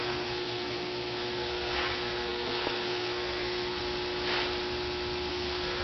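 Steady electrical hum: a low, even buzz with a few held tones and faint background hiss.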